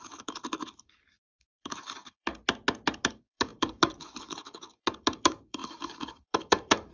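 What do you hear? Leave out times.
A pen tip scraping pressed glitter eyeshadow out of a palette pan: a continuous scratching.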